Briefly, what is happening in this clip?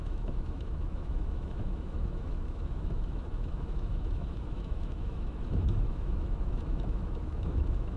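A car driving on a wet road in the rain, heard from inside the cabin: a steady low rumble of engine and tyres with a hiss of spray and rain.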